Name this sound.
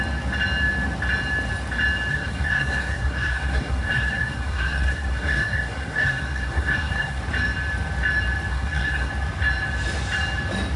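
locomotive bell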